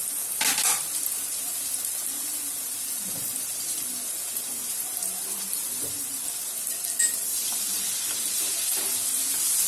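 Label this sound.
frying food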